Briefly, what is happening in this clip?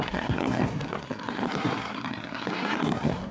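Fireworks display.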